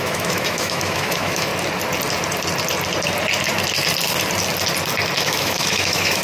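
Hot ghee sizzling in a small pan with cumin seeds and garlic frying in it, as for a tadka; a steady sizzle with small crackles that come thicker and louder from about three seconds in.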